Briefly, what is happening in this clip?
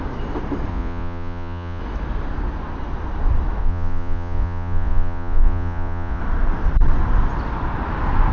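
Wind buffeting the microphone in gusts, heavy low rumbling that swells and fades, over the steady noise of road traffic crossing the bridge.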